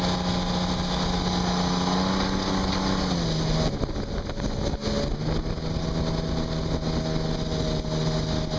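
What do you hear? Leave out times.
Jet boat engine running hard under way, a steady engine note that dips in pitch and picks up again several times, over a rush of wind and water.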